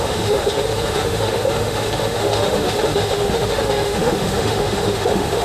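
Indo Farm tractor's diesel engine running steadily under load while it drives a rotavator through dry soil.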